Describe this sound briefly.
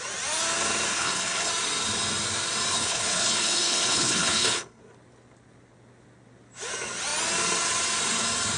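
Handheld power drill spinning a flexible-shaft brush through the wood boiler's vertical heat-exchanger tubes.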